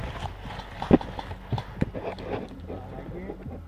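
Footsteps crunching through dry fallen leaves, uneven, with rustling of clothing and gear and a few sharper knocks, the loudest about a second in.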